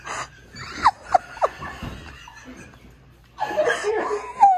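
People laughing: a few short, high squeals of laughter about a second in, then a louder, longer burst of laughter near the end.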